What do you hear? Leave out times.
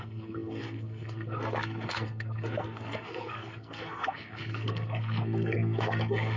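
Shallow seawater trickling and splashing, with sharp knocks and clicks of stones as rocks are searched and shifted by hand in a low-tide pool.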